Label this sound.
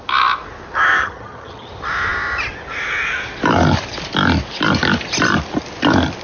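wild boar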